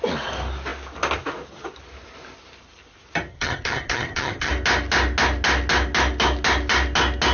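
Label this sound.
hammer on anvil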